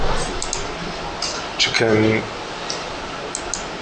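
Sharp computer mouse clicks: a few quick ones near the start and a pair near the end, as several files are picked out one by one for a multi-select.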